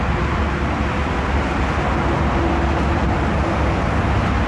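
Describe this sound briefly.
Steady car noise: a constant low rumble with an even road-noise hiss.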